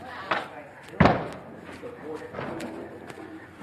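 A sharp bang on wood about a second in, with a lighter knock just before it, from the wooden porch and steps. Faint voices murmur in the background afterwards.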